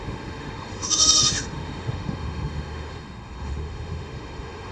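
A goat bleats once, a short wavering call about a second in, over the low steady running of a diesel wheel loader and dump truck working a coke pile.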